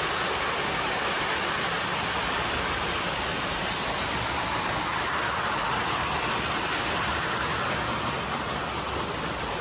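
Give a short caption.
Old O scale model trains running on the layout's track.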